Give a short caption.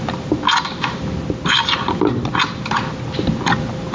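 Irregular small clicks and scrapes of a screwdriver working against a rubber tube and its fitting on a metal pump chassis, pushing the tube to break its seal before pulling it off.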